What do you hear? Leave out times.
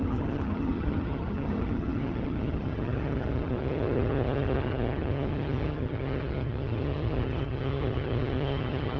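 Jet engines of a Boeing 777-300ER (GE90-115B turbofans) running loud at takeoff power.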